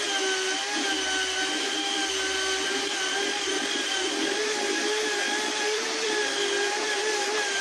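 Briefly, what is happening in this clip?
An electric drill driving a sanding disc in a homemade disc-sander jig runs at steady speed, its motor whine wavering slightly as a pine piece is pressed against the disc.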